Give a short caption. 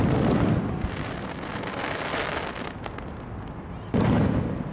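Aerial fireworks shells bursting.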